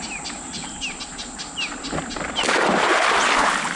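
Small birds calling with short, falling chirps, several in a row. About two and a half seconds in, a sudden loud rushing noise lasting about a second drowns them out.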